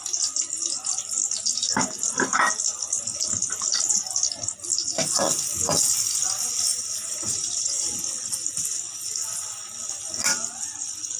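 Sliced onions sizzling steadily in hot oil in an aluminium pot as they start to brown, with a metal spatula scraping and knocking against the pot a few times, the sharpest knock about ten seconds in.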